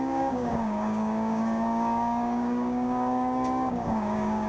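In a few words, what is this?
race car engine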